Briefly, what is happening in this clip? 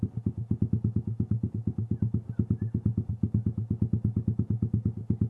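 Modenas MR1 motorcycle's carburetted engine idling steadily while warming up on a cold morning, heard close to its aftermarket EPOWER Black Cobra exhaust. A faint knock or two is heard over it.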